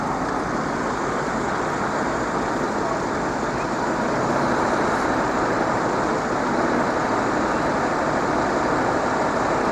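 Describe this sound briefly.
Steady rush of road traffic noise.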